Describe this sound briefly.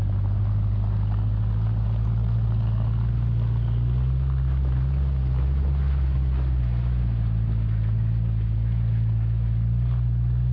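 Off-road 4x4's engine running steadily as it drives a rough dirt track, with a few knocks from the vehicle over bumps.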